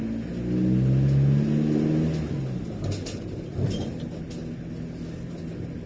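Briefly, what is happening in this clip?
Iveco Daily 35-8 van's diesel engine, heard from inside the cab, running through its newly fabricated custom exhaust.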